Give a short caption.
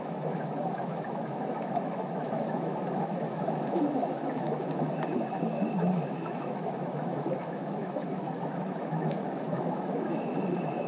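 Underwater ambient noise.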